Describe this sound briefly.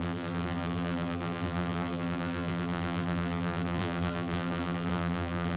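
Steady hum of an idling engine.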